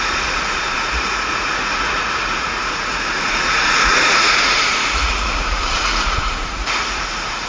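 Ocean surf washing up a sandy beach, one wave surging in about four seconds in, with wind rumbling on the microphone soon after.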